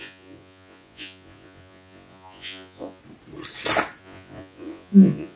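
Close-up wet mouth sounds of eating: small smacks and clicks, a sucking slurp as fingers are licked about three and a half seconds in, then a bite into a green plum and chewing, with the loudest, lower mouth sound about five seconds in.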